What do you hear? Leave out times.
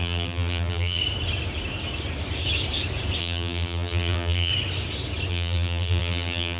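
A cage full of zebra finches calling, many short chirping calls repeated over and over, over a steady low hum.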